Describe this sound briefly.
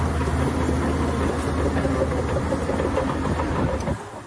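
Diesel engines of heavy earthmoving machinery running under load, with mechanical clatter.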